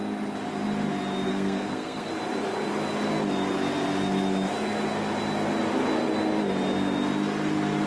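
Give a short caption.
Shark Powered Lift Away NV681UKT bagless upright vacuum cleaner running on carpet with its motorised brush roll on: a steady motor hum with a thin high whine.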